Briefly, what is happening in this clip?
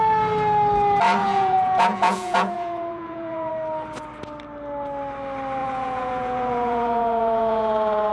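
A fire truck's siren winding slowly down in pitch as it coasts to a stop.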